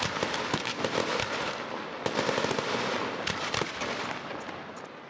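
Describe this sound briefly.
Aerial firework shells bursting in a dense, continuous barrage of rapid bangs and crackle.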